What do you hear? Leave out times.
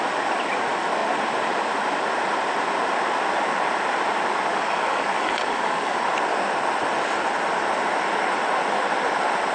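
Steady, even hiss of outdoor background noise.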